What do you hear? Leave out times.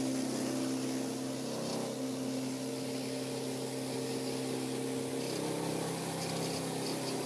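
Mini combined rice mill (husker and polisher) running while milling paddy into rice: its electric motor and milling works make a steady hum with a rushing noise over it.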